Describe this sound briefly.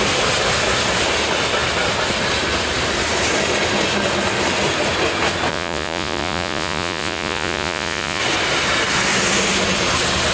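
BNSF coal train's freight cars rolling past at speed: a steady rumble with the clickety-clack of wheels over the rails.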